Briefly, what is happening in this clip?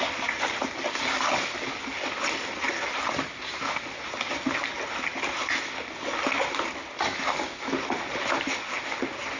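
A wooden stick stirring a bowl of foamy liquid-soap mixture as extra water is worked in: irregular sloshing and swishing, with many small clicks.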